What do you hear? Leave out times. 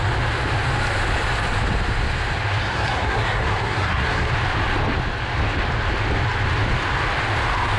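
Heavy wind buffeting on a bicycle-mounted camera's microphone while riding, over a steady rush of tyre and road noise.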